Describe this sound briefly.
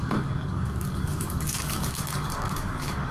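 Glossy trading cards being handled and flipped through by hand: stiff card stock clicking and rustling.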